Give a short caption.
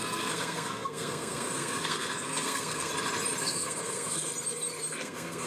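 Diesel heavy earthmoving machinery running steadily, with a high metallic squeal over the engine and a few short knocks.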